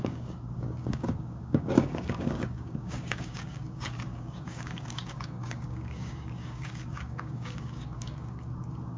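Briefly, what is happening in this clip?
Thick slime pressed flat and peeled up by fingers, making wet, sticky pops and clicks.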